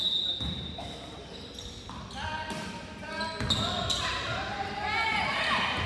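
A basketball being dribbled on a hardwood gym floor, with irregular thumps. Near the start, a long steady referee's whistle sounds for about two seconds. Players and spectators talk and call out through the second half.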